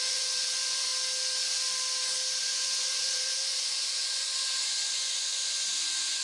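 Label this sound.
router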